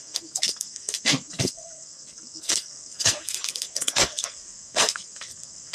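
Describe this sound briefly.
A dodos, a long-handled chisel, is driven into the bases of oil palm fronds again and again, making irregular sharp chops and cracks. A few of the strokes are longer and rasping as a frond is cut free. A steady high insect drone runs behind.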